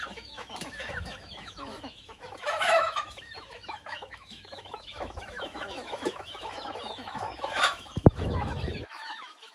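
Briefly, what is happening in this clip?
A flock of domestic chickens clucking and calling continuously while foraging, many birds overlapping, with a few louder calls.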